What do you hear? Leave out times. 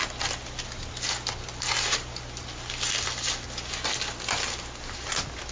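Crinkling, tearing rustles of embroidery stabilizer and fabric being handled as pieces of tape are pulled off, coming in short irregular bursts.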